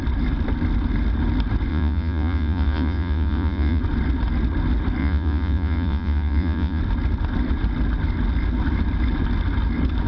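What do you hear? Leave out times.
Steady rumble of wind on the microphone from riding a bicycle.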